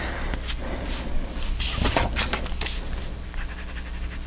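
A pocket-size mechanical pencil being handled: a few short light clicks and scratchy rustles at irregular intervals.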